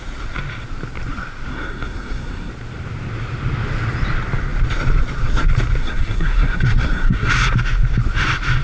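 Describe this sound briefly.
Snowboard riding over snow, with its base and edges scraping and wind buffeting the camera microphone as a steady low rumble.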